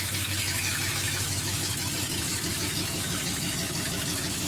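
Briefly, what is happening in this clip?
A Ford 351 V8 in a 1967 Mustang idling steadily and loud, with no exhaust system fitted, so it runs through open pipes.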